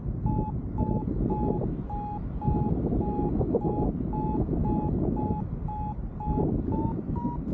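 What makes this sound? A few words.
variometer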